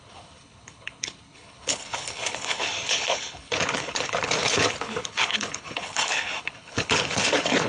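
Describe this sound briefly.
Felt-tip markers rubbing and scratching on paper as drawings are coloured in, with paper rustling and a few sharp clicks of markers.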